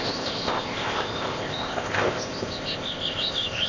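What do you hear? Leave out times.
Countryside ambience: small birds chirping over a steady background hiss.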